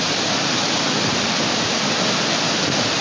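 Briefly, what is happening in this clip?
Rushing water of a swollen creek pouring over rocks in flood, a steady, even rush.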